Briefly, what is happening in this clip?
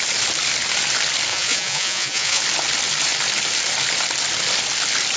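Shallow stream water running and trickling steadily over stones and plants.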